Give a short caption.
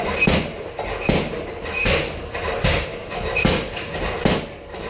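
Homemade cam-driven power hammer running.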